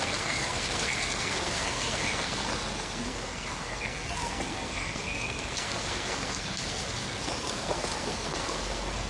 Am Molenkopf, Köln, Deutschland - walking the dog
In the Cranach Wäldchen near the shore of the Rhein, people talking, dog plays in the water, barking, wind in the trees.
Köln, Germany, 15 June 2000, 15:00